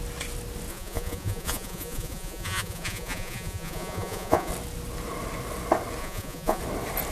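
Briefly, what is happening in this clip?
Soft rustling of fur and fabric with a few light clicks as a long-haired cat moves about and settles onto a lap, over a faint steady hum.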